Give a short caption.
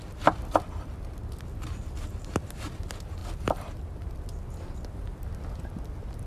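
Kitchen knife cutting bell peppers and an onion on a wooden cutting board.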